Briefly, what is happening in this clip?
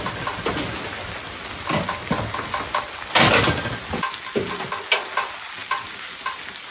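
Green two-burner liquid-fuel camp stove: a few metal knocks as the fuel tank is handled and fitted.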